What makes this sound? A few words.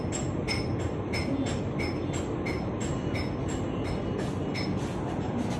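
machine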